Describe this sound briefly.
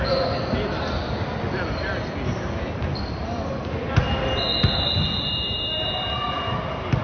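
Basketball game in a large echoing gym: a basketball bouncing on the hardwood floor now and then, a few short high sneaker squeaks, and voices of players and onlookers throughout.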